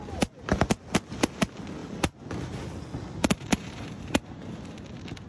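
Aerial fireworks bursting: a quick string of sharp bangs and crackles, then a few more spaced bangs, dying away near the end.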